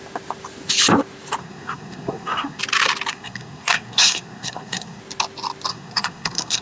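Scissors cutting white photo card, a quiet series of short, irregular snips as the blades work along a pencil line.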